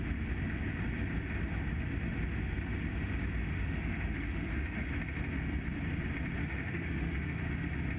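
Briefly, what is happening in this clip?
Factory stock dirt-track race car's engine running hard at racing speed, loud and steady without a break, heard from a camera mounted on the car's hood.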